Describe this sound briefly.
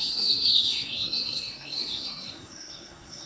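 Small birds chirping faintly.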